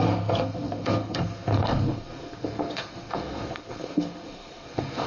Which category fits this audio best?
Soundscapes > Indoors